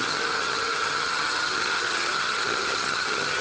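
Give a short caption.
Stadium Super Trucks race truck engines revving and shifting through a corner and passing, their pitch rising and falling over and over.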